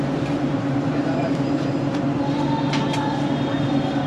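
Steady drone and hiss of a street-food griddle kitchen, with a couple of sharp clicks of a metal spatula on the iron tawa about three seconds in.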